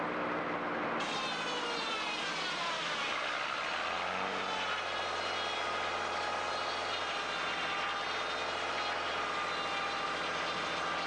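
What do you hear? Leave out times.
Engine-driven sawmill running steadily.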